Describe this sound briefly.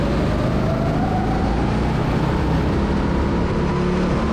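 Go-kart engine running under throttle.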